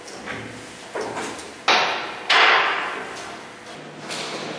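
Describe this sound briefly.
Heavy metal equipment being handled in a large, echoing hall.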